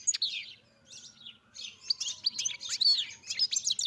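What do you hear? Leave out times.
European goldfinch singing.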